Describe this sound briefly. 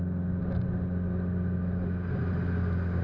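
Subaru Impreza STI's turbocharged flat-four engine drones steadily through an A.R.T. titanium aftermarket exhaust while the car cruises at a nearly constant engine speed.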